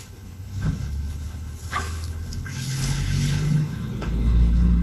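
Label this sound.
ladle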